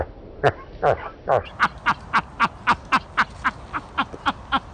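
A person laughing hard in a quick run of short bursts, about two a second at first and then about four a second, with each burst falling in pitch.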